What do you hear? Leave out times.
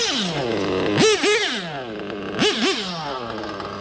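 Novarossi .25 two-stroke nitro engine in a TLR 8X-T 1/8-scale truggy, revving up and down in quick bursts as it is driven. Its pitch climbs and falls again and again with the throttle and drops back sharply between bursts. The engine is still being broken in.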